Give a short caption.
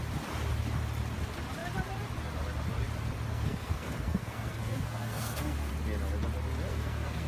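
A river cruise boat's engine running with a steady low drone, under wind buffeting the microphone on the open deck.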